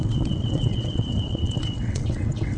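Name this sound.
birds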